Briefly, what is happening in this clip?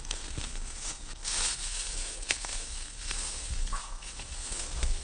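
Dry straw mulch rustling and crackling as hands part it and press garlic cloves into the soil, with a few sharper crackles.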